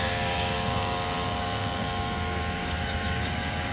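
Electric drive motor of a 1/8-scale wooden Sterling Models racing runabout R/C boat running under way, a steady whine over a low rumble.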